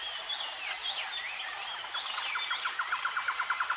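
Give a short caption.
Rainforest insects and birds.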